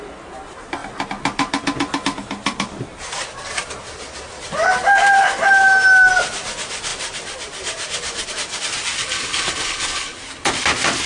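Flour being sifted through a wooden-rimmed sieve over a metal tray. There is a quick run of taps from shaking the sieve, then a soft steady hiss of falling flour, and a short burst of knocks near the end. A rooster crows once in the middle, the loudest sound.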